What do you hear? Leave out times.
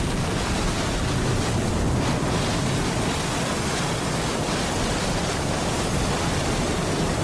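Strong wind buffeting the microphone in a loud, steady rush that swells a little at times, out of the north as a tornado passes just to the south.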